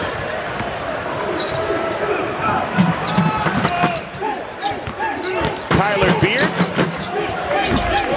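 A basketball being dribbled on a hardwood court, with short sneaker squeaks from players cutting, over steady arena crowd noise.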